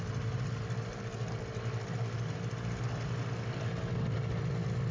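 Small boat outboard motor idling with a steady hum.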